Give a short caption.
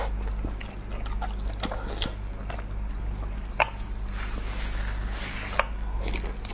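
Close-miked wet eating sounds: a soft vegetable roll dipped in spicy chili sauce being bitten, chewed and slurped, with lip smacks and small clicks and a few louder slurps. A steady low electrical hum runs underneath.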